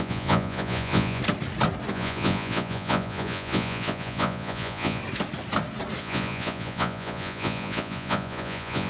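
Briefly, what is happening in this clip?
Measuring-cup vertical bag packing machine running.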